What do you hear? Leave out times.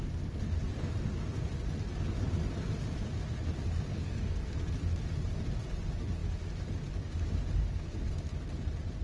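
Heavy rain on a moving car, heard from inside the cabin: a steady wash of rain on the roof and windshield over a low, continuous rumble of road and engine noise.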